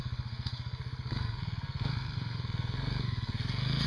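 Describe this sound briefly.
Single-cylinder dual-sport motorcycle engine, a KTM 640 LC4 Adventure, thumping at a steady beat.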